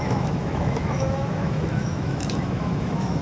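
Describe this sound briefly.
Long-tailed macaques giving faint short calls over a steady low murmur, with a few soft clicks.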